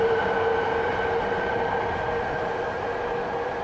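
Electric train running out of sight, a steady high whine over a rumble that slowly fades.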